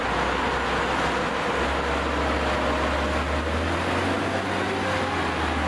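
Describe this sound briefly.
Diesel engine of an underground mine loader running. Its low engine note steps up and down as it drives, over a steady, loud mechanical rush.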